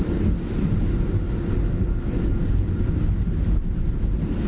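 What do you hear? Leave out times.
Steady engine and road noise of a car driving at highway speed, heard from inside its cabin.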